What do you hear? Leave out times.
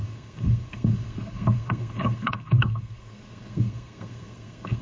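Water slapping and knocking irregularly against a kayak's hull.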